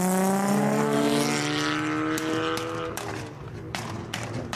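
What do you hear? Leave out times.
Modified tuner cars driving out one after another, engines revving and accelerating away, their pitch rising again and again through the gears.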